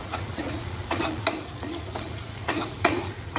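Spatula stirring diced raw potato through onions and spices frying in oil in a nonstick kadai. Irregular scraping and tapping strokes against the pan sound over a steady sizzle.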